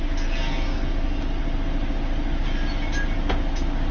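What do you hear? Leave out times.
Mercedes-Benz Citaro G C2 articulated bus engine running steadily at idle. A few sharp clicks sound over it.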